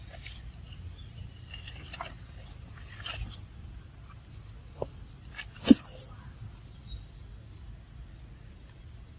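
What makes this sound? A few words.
forest ambience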